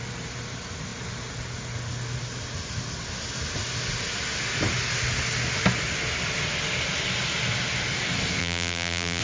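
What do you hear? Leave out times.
Rotary floor machine scrubbing a soaked, foamy rug.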